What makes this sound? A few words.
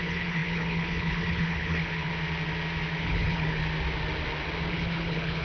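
quadcopter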